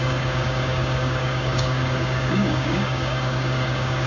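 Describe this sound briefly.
Steady low electrical hum of a running household appliance or air conditioner.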